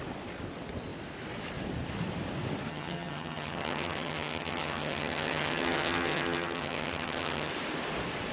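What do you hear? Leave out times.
Ocean surf washing through shallow water around the legs.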